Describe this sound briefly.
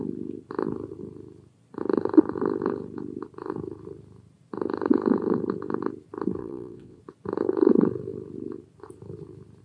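Tabby kitten purring, relaxed, as it is stroked on the head.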